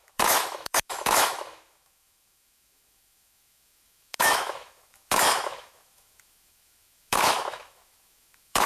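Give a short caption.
Handgun shots outdoors.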